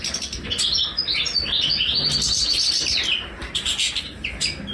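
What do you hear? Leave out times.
European goldfinches twittering and singing.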